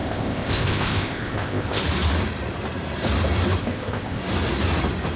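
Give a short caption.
Loaded grain train rolling past, its wheels clacking in a repeating pattern over the rail joints.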